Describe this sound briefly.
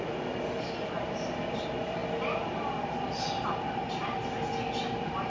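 Taipei MRT Bannan line train running between stations, heard from inside the car: a steady rumble of the moving train with a faint steady whine over it.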